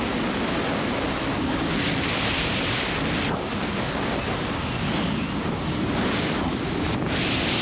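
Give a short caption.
Snowmobile running steadily at trail speed, its engine drone mixed with heavy wind rumble on the camera microphone, with the engine pitch wavering slightly as the throttle changes.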